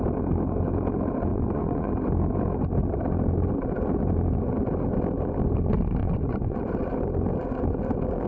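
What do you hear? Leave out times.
Steady low wind and road noise on the microphone of a camera mounted on a moving bicycle.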